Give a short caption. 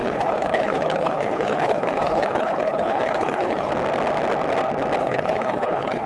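Street stock race car's small-block Chevy V8 running hard at racing speed, heard loud and steady from inside the cockpit.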